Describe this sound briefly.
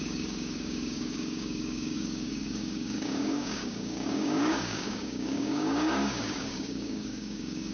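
BMW R nineT's 1170 cc air/oil-cooled boxer twin idling through a full Schnitzer aftermarket exhaust.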